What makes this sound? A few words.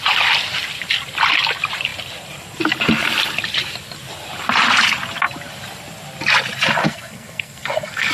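water splashing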